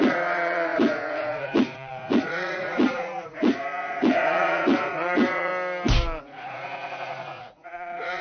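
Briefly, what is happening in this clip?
A flock of sheep bleating, many wavering calls overlapping.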